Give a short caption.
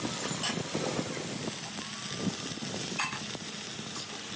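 Electric arc welding on a steel wheel rim: a steady crackling sizzle from the arc, broken by a few sharp pops.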